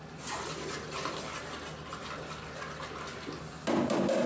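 Hot forged square bar stock plunged into a water bucket to quench it: a steady hiss of sizzling water, with a short burst of louder noise near the end.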